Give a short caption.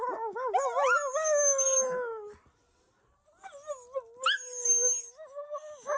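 A dog howling: two long howls with a wobbling pitch and a short pause between them.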